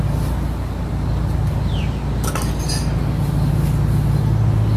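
Metal screwdriver bits and tools clinking lightly as they are picked up and handled, a few short clicks, the loudest about halfway through, over a steady low background hum.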